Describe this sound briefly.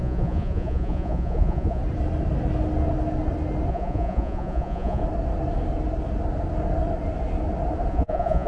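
Cabin noise of a Hangzhou Metro Line 19 train running between stations.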